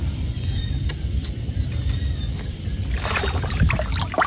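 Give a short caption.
Water splashing and dripping as a fish is pulled out through the neck of a woven bamboo fish trap.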